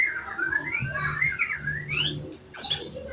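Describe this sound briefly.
White-rumped shama singing: a run of varied whistled warbles.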